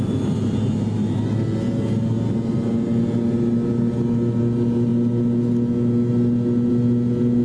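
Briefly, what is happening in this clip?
Cabin sound of an MD-87's rear-mounted Pratt & Whitney JT8D turbofans spooling up for takeoff.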